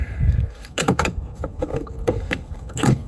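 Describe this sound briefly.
Cordless drill-driver running a screw through the bottom of an outlet box into house siding.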